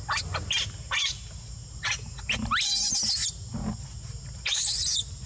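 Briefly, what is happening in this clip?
Infant macaque screaming in distress, a long series of short, loud, harsh screeches with a few quick rising squeaks among them.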